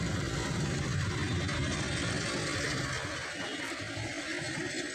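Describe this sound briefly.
Street traffic noise.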